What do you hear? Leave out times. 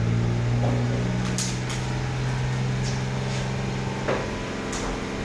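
A steady machine hum, with several sharp clicks and clinks of metal at irregular moments.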